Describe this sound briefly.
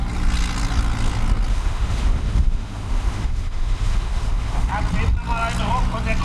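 Diesel engine of a pulling tractor, with a high turbocharger whine.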